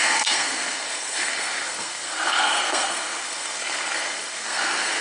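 Two sharp clicks about half a second apart, from a small screwdriver and the drone being handled on a silicone work mat, followed by soft breathing and a faint click about two and a half seconds in.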